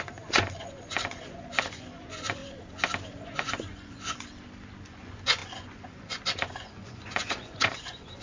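Wooden chisel paring strokes: a steel chisel pushed by hand through the wood in short, irregular cuts, each one a brief crisp scrape or snick.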